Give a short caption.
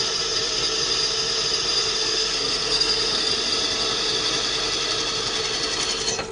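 Benchtop drill press running, its step bit cutting holes in a steel plate with a steady motor hum and a high cutting whine.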